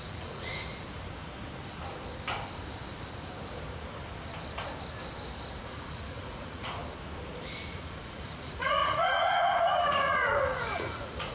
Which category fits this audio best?
Soundscapes > Other